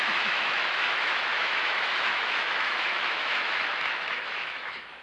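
Studio audience applauding, a steady wash of clapping that fades away near the end.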